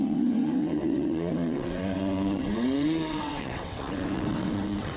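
Enduro dirt bike engine running under throttle, its pitch wavering, rising in a rev about halfway through, dipping briefly a second later, then running steady again.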